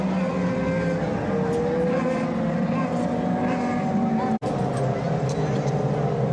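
Several micro modified dirt-track race cars running hard around the oval, their engine notes overlapping and rising and falling as they go through the turns. The sound cuts out for an instant about four seconds in.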